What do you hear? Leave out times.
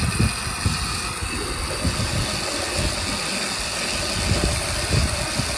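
Blender motor running steadily, puréeing cooked tomatoes and tomatillos into a smooth sauce.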